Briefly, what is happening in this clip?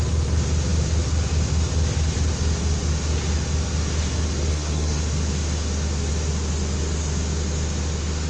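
Single-drum vibratory road roller running, a deep engine hum.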